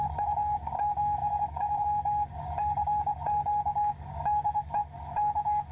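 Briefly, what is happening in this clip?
Morse code (CW) from a ham radio transceiver's speaker: a single beep tone keyed rapidly in short and long elements, inside a narrow band of receiver hiss. A steady low hum runs underneath.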